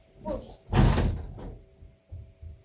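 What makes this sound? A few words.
door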